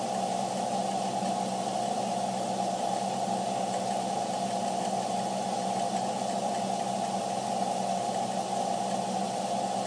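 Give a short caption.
Steady drone of a Freightliner truck running, heard from inside the cab, unchanging in level and pitch throughout.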